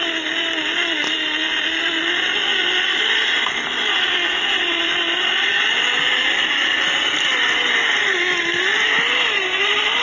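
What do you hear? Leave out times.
Small RC crawler's electric motor and gearbox whining.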